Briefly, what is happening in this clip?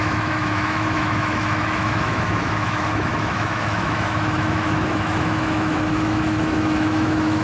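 Fiat 160-90 Turbo DT tractors' six-cylinder turbo diesel engines running steadily under load while pulling reversible ploughs.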